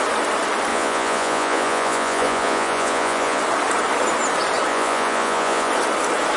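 Steady, even hiss of rain-like rushing noise that does not change. It is the masking layer of a subliminal affirmation track, with the affirmations themselves not heard as words.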